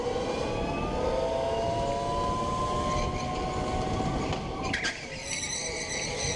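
Indoor racing go-kart heard from its own seat at speed: its motor whine climbs in pitch as it accelerates down the straight, then falls about five seconds in as it slows for a turn, with a brief clatter there. A steady rumble of tyres and chassis runs underneath.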